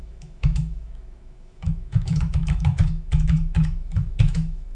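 Computer keyboard keys clicking as a login password is typed: a single keystroke a little under a second in, then a quick run of keystrokes from about two seconds in.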